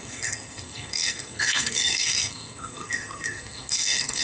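Spinning fishing reel being cranked in several short bursts, its gears whirring faintly as line is wound in.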